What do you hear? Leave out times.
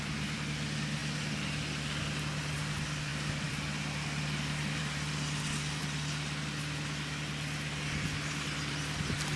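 A motor running steadily.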